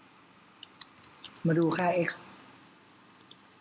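Computer keyboard keys clicking as code is typed: a short quick run of keystrokes about a second in, then two more clicks near the end.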